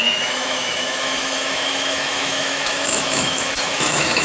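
Handheld electric mixer switched on, its motor spinning up and then running steadily as the beaters cream butter and sugar in a glass bowl. A few sharp clicks sound about three seconds in.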